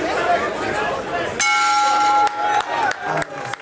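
Crowd chatter, then about a minute and a half in a boxing ring bell clanging several times in quick succession, signalling the end of the round.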